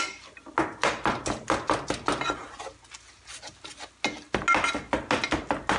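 Wooden spatula chopping and breaking up ground beef as it cooks in a nonstick frying pan, knocking against the bottom of the pan in short strokes. The strokes come about three a second, stop for about a second past the middle, then resume faster.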